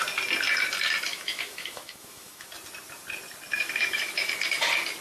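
Thick chilled milk drink poured over ice cubes in two glass tumblers, one after the other, with the ice clinking and crackling against the glass as the liquid splashes in.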